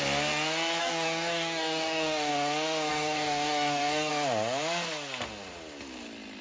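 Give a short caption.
Gas chainsaw blipped a few times.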